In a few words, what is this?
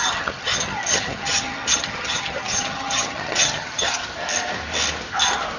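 ratchet wrench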